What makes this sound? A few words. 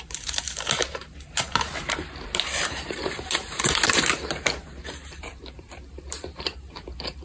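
paper wrapper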